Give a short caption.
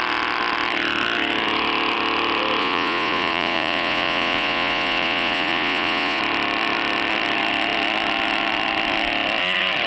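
Exceed Infinity nitro RC truck's small two-stroke glow engine running steadily as it warms up, with a high, buzzy idle.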